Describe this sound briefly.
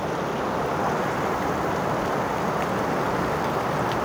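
Heavy typhoon rain pouring steadily onto a wet street.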